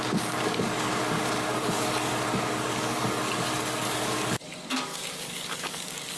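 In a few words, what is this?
frying pan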